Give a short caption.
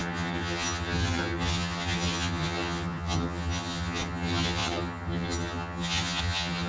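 A cloth rag rubbing and wiping small, greasy metal parts of a motorcycle gear-shift toe peg, faint and irregular, with occasional light clicks as the parts are handled.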